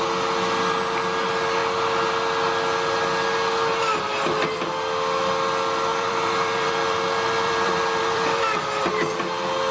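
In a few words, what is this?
pocket hole machine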